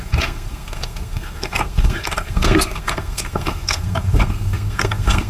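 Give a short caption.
Metal hardware on a garage door torsion shaft (cable drum and end bearing plate) being worked by hand: light metallic clinks and clicks.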